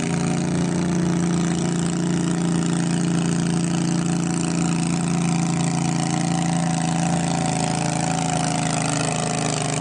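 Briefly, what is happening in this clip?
Garden tractor engine running steadily under load, its pitch held nearly constant, as it slowly drags a weight sled in a tractor pull.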